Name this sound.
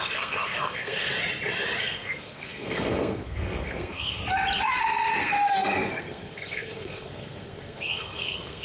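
rooster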